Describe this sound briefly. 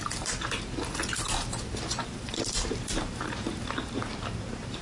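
Raw marinated shrimp being pulled apart and peeled by hand, the shells giving irregular crackles and clicks, mixed with close-up chewing.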